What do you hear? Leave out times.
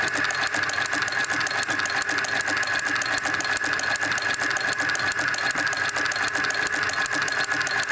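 Gold chain making machine running at speed, its cams and tooling making a rapid, even mechanical clatter as it forms gold wire into chain, with a steady high whine throughout.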